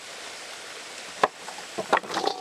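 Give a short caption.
Knife chopping on a cutting board.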